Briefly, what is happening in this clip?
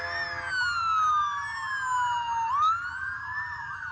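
Several police motorcycle sirens wailing at once, faint, their pitches overlapping.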